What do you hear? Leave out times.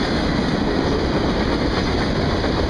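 Freight train's cars rolling past close by: steady wheel-on-rail noise and rumble from the passing cars.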